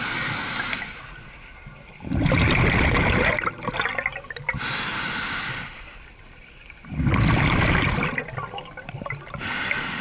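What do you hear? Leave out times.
Scuba diver breathing underwater through a regulator.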